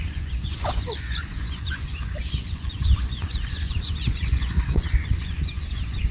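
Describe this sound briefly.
Grey francolins, a hen with chicks, clucking softly, with faint high peeps throughout.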